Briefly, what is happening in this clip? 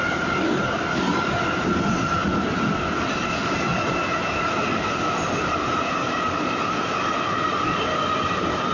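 81-540.7/541.7 metro train running, heard from inside the passenger car.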